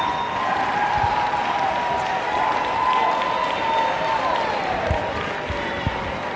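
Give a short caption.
Large audience applauding.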